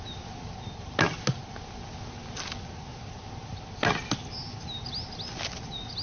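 Two shots from a wooden self bow: each is a sharp crack of the string on release, followed about a quarter second later by a fainter knock as the arrow strikes the hay-bale target. The shots come about three seconds apart.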